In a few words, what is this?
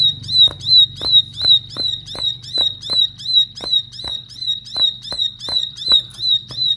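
prinia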